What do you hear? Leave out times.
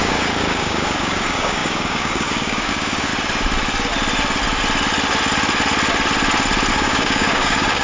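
Kohler gasoline engine of a Woodland Mills HM122 portable bandsaw mill running steadily.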